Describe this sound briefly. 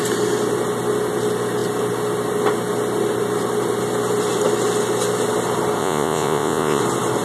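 Small aquarium filter motor humming steadily.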